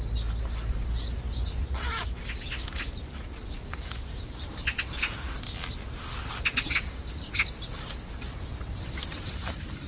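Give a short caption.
Small birds chirping in scattered short calls, with the crackle and rustle of dry garlic stalks being handled and bundled.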